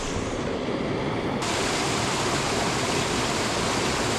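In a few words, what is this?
waterfall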